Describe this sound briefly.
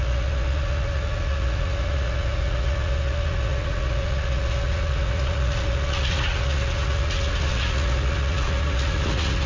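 Lamborghini tractor's diesel engine running steadily while the tractor drives a rear flail mower along the trail, with a steady whine over the engine note; it grows slowly louder as the tractor comes near.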